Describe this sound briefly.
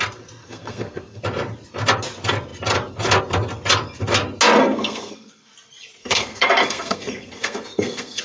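Runs of rapid metal clicks and knocks from a wrench tightening the nuts and bolts that hold a washing machine's plate on, with brief pauses between runs.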